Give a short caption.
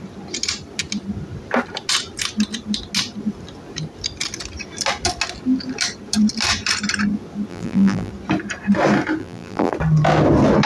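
Hard plastic toy-engine parts clicking, tapping and knocking as they are handled and pulled apart on a tabletop.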